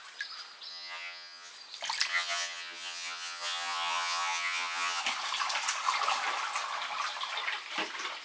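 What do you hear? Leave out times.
Water splashing and trickling.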